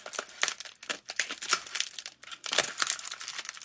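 Clear plastic parcel wrapping crinkling as it is cut and pulled open by hand, a run of irregular crackles, loudest about three seconds in.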